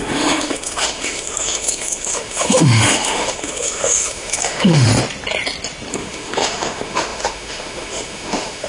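A person chewing and biting into chicken and rice close to the microphone, with many small wet mouth clicks. Twice, about 2.5 and 5 seconds in, there is a brief louder sound with a falling pitch.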